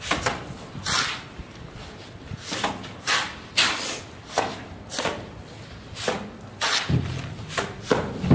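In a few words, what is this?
trowel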